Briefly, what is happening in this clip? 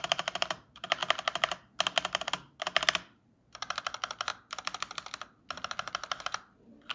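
Fast typing on a Leaven K780 budget mechanical keyboard with factory-lubed linear switches and stabilisers.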